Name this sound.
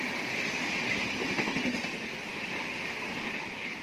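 passenger train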